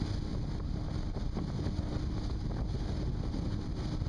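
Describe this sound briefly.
Motorboat running at speed: a steady engine hum under heavy wind rush on the microphone.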